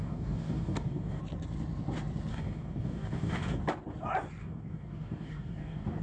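A boat engine running steadily with a low rumble. A few short knocks and a brief voice come through near the middle.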